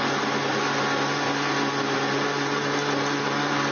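Electric countertop blender running steadily at a constant pitch, blending watermelon juice, then cutting off right at the end.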